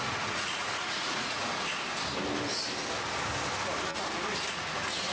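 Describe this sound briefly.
Packaging machinery running on a factory floor: a steady mechanical din with many rapid clicks and clatters, with people's voices mixed in.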